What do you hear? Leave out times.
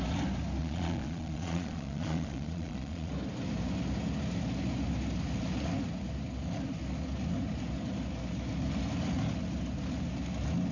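Several Boss Hoss V8 motorcycles idling together: a loud, steady, deep engine sound.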